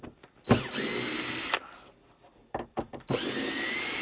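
Cordless drill-driver backing Phillips screws out of a wooden crate lid: two runs of about a second each, each starting with a rising whine as the motor spins up, with a few sharp clicks between them.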